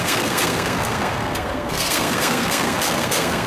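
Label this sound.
naval gun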